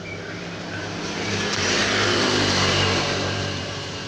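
A road vehicle passing by, its noise swelling to a peak about two and a half seconds in and then fading, over a steady low engine hum.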